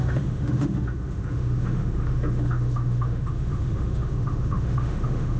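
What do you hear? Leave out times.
Sportfishing boat's engines running with a steady low hum, with water rushing along the hull.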